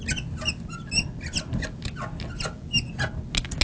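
Felt-tip marker squeaking and ticking on a glass lightboard as a word is written out, a quick run of many short squeaks, one per stroke.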